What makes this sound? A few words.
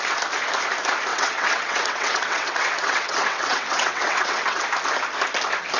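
applause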